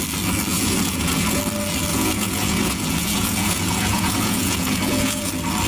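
Tesla coil discharges of artificial lightning: a continuous loud crackling over a steady low buzz.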